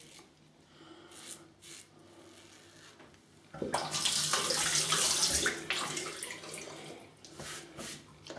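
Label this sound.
safety razor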